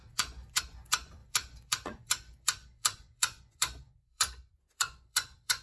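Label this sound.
mallet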